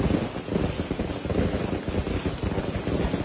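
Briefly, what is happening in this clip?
Fireworks going off in a dense, continuous rattle of rapid cracks and pops, from spark fountains and firecrackers set off at close range.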